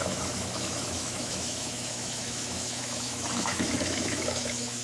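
Water pouring from a bathtub filler spout into a jetted tub in a steady stream. A low hum underneath stops about five seconds in.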